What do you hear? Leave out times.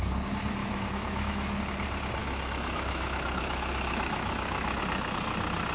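Diesel farm tractor engine running steadily as it drives.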